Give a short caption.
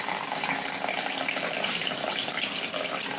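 Hot coffee poured from a stainless-steel coffee pot into a small ceramic cup.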